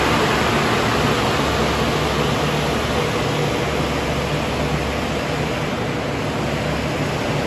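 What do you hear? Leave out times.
EPE foam sheet extrusion line running.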